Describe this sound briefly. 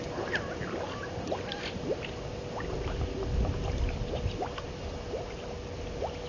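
Bush ambience from a waterhole microphone: a steady insect drone with a fainter high steady tone over it, and scattered light clicks and knocks.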